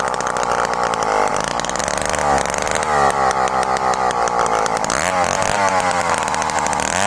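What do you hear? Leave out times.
Vintage Solo Rex two-stroke chainsaw revving up and down.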